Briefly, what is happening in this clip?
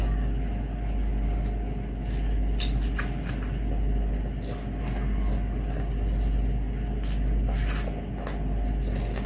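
Close-up eating sounds: chewing with scattered wet mouth clicks, and fingers squishing and mixing rice on a metal plate, over a steady low hum.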